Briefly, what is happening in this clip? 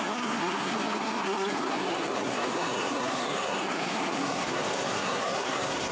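John Deere JX75 walk-behind lawn mower's engine running steadily at a constant speed.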